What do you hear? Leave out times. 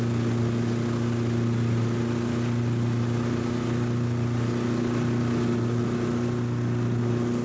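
Tow boat's engine running at a steady speed, a constant low drone that holds its pitch throughout, over the rush of water from the boat's wake.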